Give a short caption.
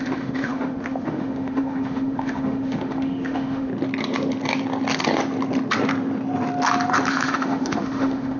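Two people biting into and chewing crisp panipuri puris filled with spiced water.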